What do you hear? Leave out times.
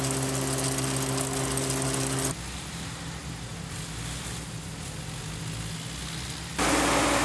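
Mechanical prune harvesting machinery (tree shaker and conveyor harvester) running steadily, its engine hum and conveyor rattle shifting abruptly several times between different machines.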